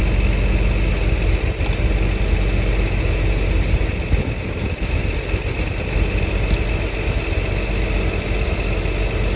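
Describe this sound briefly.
Diesel engine idling steadily, with a few faint metal clicks of hand tools on the chainsaw.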